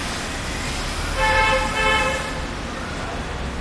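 Steady street traffic noise, with a vehicle horn sounding briefly about one and a half seconds in.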